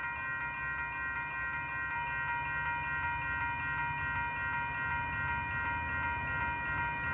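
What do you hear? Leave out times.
Railroad grade-crossing warning bell starting up suddenly and ringing with rapid, steady repeated dings, over the low rumble of an approaching diesel commuter train.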